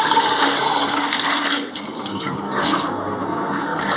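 Water and soaked grains and lentils poured from a plastic bowl into a metal pot of water: a splashing pour. It softens about two seconds in as the grains slide in.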